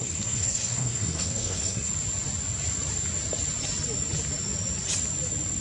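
Outdoor background: a steady low rumble under a continuous high-pitched whine, with a few faint ticks, the clearest about five seconds in.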